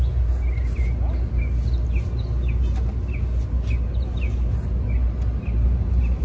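A small bird chirping over and over, short slightly falling chirps about two or three a second, over a steady low rumble.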